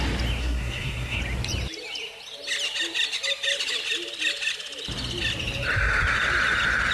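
Forest ambience with many birds chirping and calling. About five and a half seconds in, a louder steady hiss-like drone comes in.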